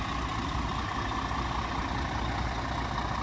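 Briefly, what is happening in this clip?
Scania P370 Euro 6 tipper's 9-litre five-cylinder diesel engine idling steadily.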